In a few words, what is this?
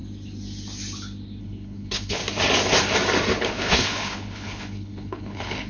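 aquarium bubbles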